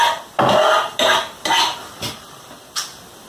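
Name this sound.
fork and pot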